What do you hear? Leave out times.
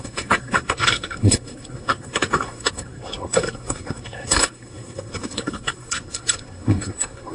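Metal tools and parts clinking and knocking against a small single-cylinder engine's crankcase as it is taken apart by hand.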